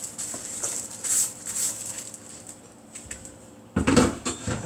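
Blanched spinach being slid off a wooden cutting board into a stainless steel bowl: soft rustling and light taps, then a few loud knocks about four seconds in.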